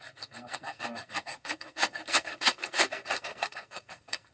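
Quick rasping strokes rubbed on a PVC drain pipe, about five a second, louder in the middle and stopping shortly before the end.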